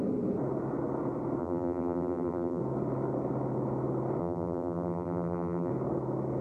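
Steady engine drone of a tour vehicle heard from inside it: an even, constant hum that settles in about half a second in.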